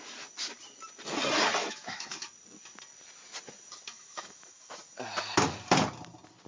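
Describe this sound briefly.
Handling noise from clutch parts being worked loose and set down.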